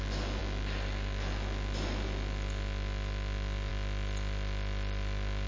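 Steady low electrical hum, mains hum picked up on the microphone line, with no speech.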